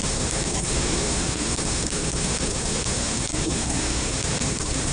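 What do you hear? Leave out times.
Steady low electrical hum of a few tones.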